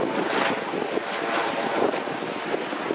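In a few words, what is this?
airplane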